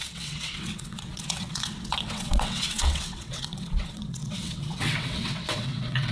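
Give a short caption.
Silicone spatula stirring soft cream cheese, mascarpone and powdered sugar in a glass bowl: soft squishing with irregular clicks and taps against the glass.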